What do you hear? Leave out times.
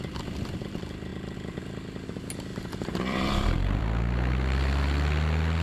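Paramotor engine running at low throttle with a rapid pulsing.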